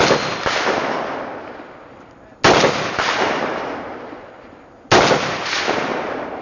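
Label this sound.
rifle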